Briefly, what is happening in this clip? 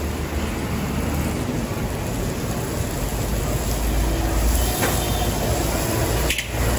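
Wok cooking in a large steel wok: liquid poured onto the hot pan sizzles, and a steel spatula clatters and scrapes against the pan.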